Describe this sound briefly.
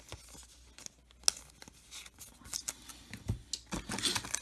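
A stack of glossy chrome trading cards being handled and slid apart in the fingers.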